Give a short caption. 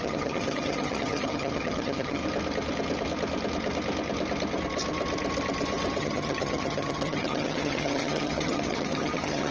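Computerized embroidery machine stitching, its needle running at a fast, steady rhythm.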